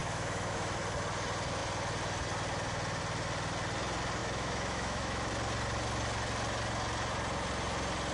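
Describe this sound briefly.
17 HP GX420SL-LPG single-cylinder four-stroke engine running steadily on LPG.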